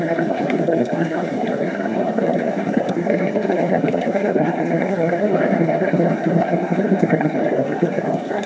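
Underwater reef ambience heard through a GoPro's waterproof housing: a steady, muffled rushing noise with a few faint sharp clicks.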